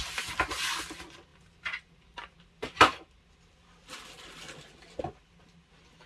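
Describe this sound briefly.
Hard plastic and metal parts of a laser engraver kit handled on a desk: scattered sharp clicks and knocks as pieces are picked up and set down, with three stretches of rustling.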